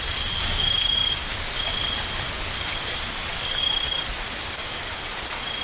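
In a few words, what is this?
rain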